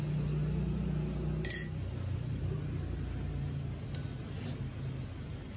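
Steady low mechanical hum or rumble, with a sharp, ringing clink about one and a half seconds in and a lighter tick about three and a half seconds in.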